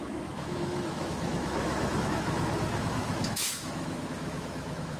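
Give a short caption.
Small diesel shunting locomotive at the rear of a departing train, its engine running with a steady throb as it rolls slowly past, louder as it draws level.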